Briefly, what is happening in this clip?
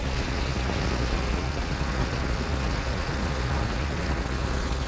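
Yuneec Typhoon G quadcopter's electric motors and propellers whirring steadily in flight, loud and close from the GoPro mounted on the drone itself, with a strong low hum under the rushing noise.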